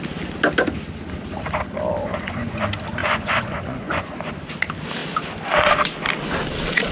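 Spinning rod and reel being handled and cranked: a sharp double click about half a second in, then scattered small ticks and short rustling, splashy noises.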